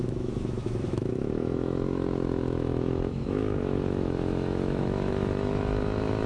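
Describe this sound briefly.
Motorcycle engine running under way from the rider's seat.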